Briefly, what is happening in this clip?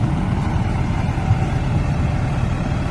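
Engine of a truck-based road-rail vehicle running steadily.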